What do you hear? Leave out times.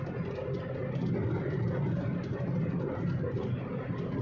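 A motor vehicle on the move: steady engine and road rumble.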